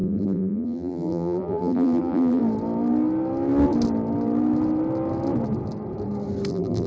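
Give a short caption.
Ferrari 458 Italia's 4.5-litre V8 accelerating hard through several quick upshifts, its pitch climbing and dropping back at each gear change.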